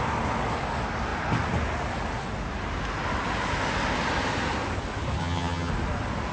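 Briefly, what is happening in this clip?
Steady city street traffic noise from cars passing on the road, with wind rumbling on the microphone.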